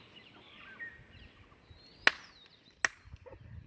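Two sharp, sudden clicks or snaps about three-quarters of a second apart, over faint bird chirps in the background.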